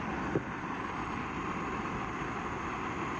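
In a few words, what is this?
camp stove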